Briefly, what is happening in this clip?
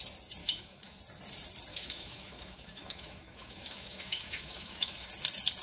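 Shell-on shrimp deep-frying in a pot of hot oil: a steady sizzle with scattered crackling pops.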